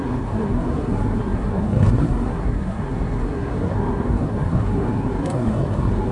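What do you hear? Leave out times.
Steady road noise inside a moving car's cabin: engine and tyre rumble with most of the sound low down, and a few faint brief clicks.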